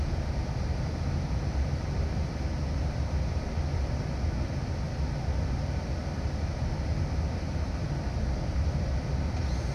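Steady flight-deck noise of an Airbus airliner on final approach: a constant rush of air with a deep rumble underneath, unchanging throughout.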